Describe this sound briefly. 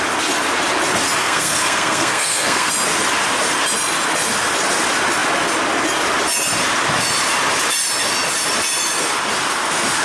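Freight train of loaded tank cars rolling past close by: steady steel wheel-on-rail noise with clicks of the wheels over rail joints, and brief high squeals from the wheels a couple of times.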